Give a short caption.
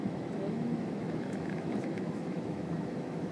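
Steady, low mechanical drone of engines running.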